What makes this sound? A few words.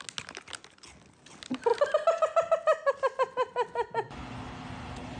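dog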